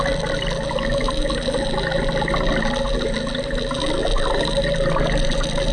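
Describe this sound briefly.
Water rushing and gurgling past an underwater camera towed on the fishing line, heard from below the surface, with a steady hum running underneath.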